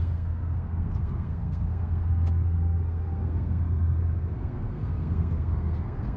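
Steady low hum of a motor vehicle running, easing off about four and a half seconds in, with a few faint clicks over it.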